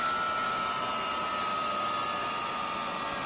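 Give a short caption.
Boeing 757 No. 1 turbofan engine running on the ground for a chip detector leak check, heard close to the intake.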